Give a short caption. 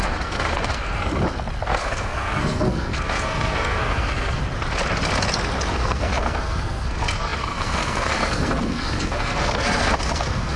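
Mountain bike riding fast down a dirt and gravel trail, heard from a bike- or rider-mounted camera: wind buffeting the microphone, tyres crunching over dirt and stones, and rattles and knocks from the bike over bumps.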